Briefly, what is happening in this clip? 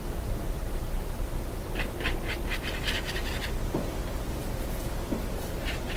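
Watercolor brush dabbing and scrubbing paint onto textured watercolor paper.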